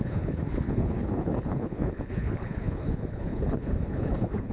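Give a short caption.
Wind buffeting the microphone, with steady low rumble from a fast-moving bull-drawn cart on the road.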